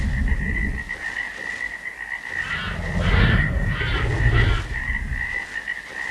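Low, pulsing croaking growls that swell and fade every few seconds, with four short rasping bursts in the middle, over a thin steady high-pitched drone.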